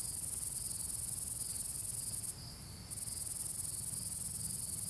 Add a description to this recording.
Recorded in Summer of 2014, this is what I believe to be some type of large cricket, but hopefully somebody can identify the sound for me? It was captured on a dark, desolate dirt road outside of Romeo, MI, at around 10:30 pm with calm conditions. I used a Tascam dr-07 and a tripod, leaving the mic aimed right at the creature, just past the ditch on the side of the road.